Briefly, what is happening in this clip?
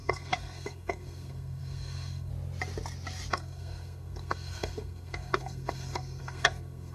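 A birch stick struck repeatedly against a wooden shed wall.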